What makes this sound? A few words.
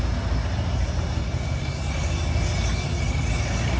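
truck engine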